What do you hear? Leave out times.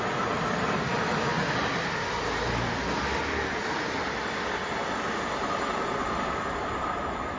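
Diesel multiple-unit passenger train running along the line past a station platform.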